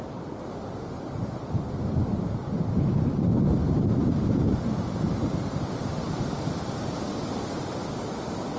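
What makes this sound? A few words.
wind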